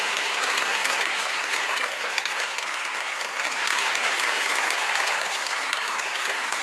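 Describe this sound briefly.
Large audience applauding steadily, a dense even clapping that neither builds nor fades.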